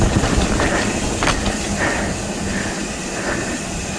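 Mountain bike rolling along a dirt trail: a steady rumble of tyre and wind noise, with a sharp click about one and a half seconds in. It grows quieter over the second half.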